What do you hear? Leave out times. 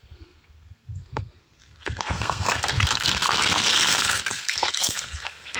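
Dry grass, straw and leaves rustling and crunching as someone moves through them. A short high chirp and a few scattered clicks come first.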